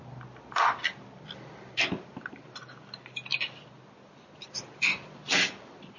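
Plastic case of a Sonoff DW2-WiFi door/window sensor being pried open with a flat-head screwdriver: a sharp snap about a second in as the cover's clips give, then scattered small clicks, and two more sharp plastic clicks near the end as the opened halves are handled.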